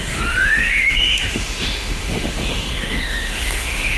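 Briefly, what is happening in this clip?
Many wild birds singing and calling, short chirps overlapping throughout.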